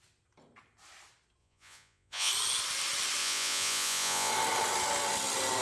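A few faint handling knocks, then about two seconds in an angle grinder starts up and cuts through a steel bolt, a loud steady grinding of metal with a steady tone coming into it partway through.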